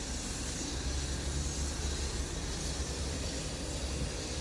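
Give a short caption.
Wind buffeting the phone's microphone: a steady low rumble that swells and eases, with an even hiss over it.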